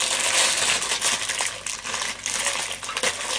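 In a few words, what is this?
plastic bag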